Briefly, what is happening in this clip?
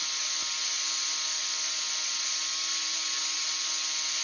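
Handheld angle grinder running steadily with its disc ground against the steel edge of a rebar hatchet, a steady motor hum under a harsh grinding hiss.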